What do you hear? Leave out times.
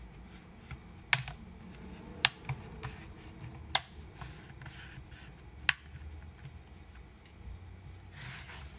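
Plastic snap-fit clips of a Lenovo ThinkPad L13 Gen 2's bottom cover popping loose one after another as a plastic pry tool works along the seam.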